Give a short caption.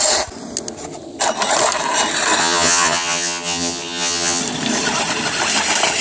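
Radio-controlled Axial Yeti truck's electric motor and drivetrain whirring as it crawls over wooden boardwalk planks, growing louder as it nears, after a few light clicks and knocks.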